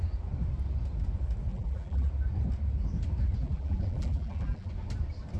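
Steady low rumble of a moving passenger train, heard from inside the carriage.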